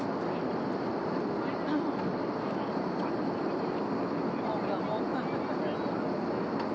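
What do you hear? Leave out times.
Airliner cabin noise in flight: a loud, steady, even rush of engine and airflow noise that does not change, with occasional faint clicks over it.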